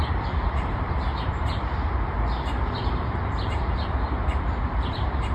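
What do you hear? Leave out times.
Small birds chirping over and over in short, quick calls above a steady low rumble of outdoor background noise.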